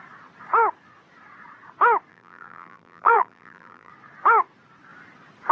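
A heron's short call repeated five times at an even pace, about one call every second and a quarter, each one rising and falling slightly in pitch.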